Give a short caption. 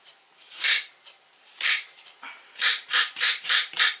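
Kitchen knife chopping apple wedges into small pieces on a plastic cutting board.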